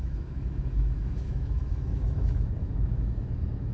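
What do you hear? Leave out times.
A car's engine and tyre noise heard from inside the cabin while driving, a steady low rumble.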